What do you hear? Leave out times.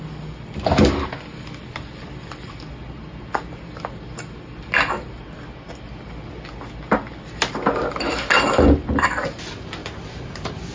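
Scattered clicks and knocks of a Canon SLR camera being picked up and handled on a desk.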